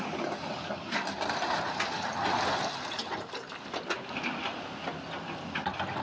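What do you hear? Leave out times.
A hydraulic excavator's diesel engine runs under load while its bucket scrapes through broken rock.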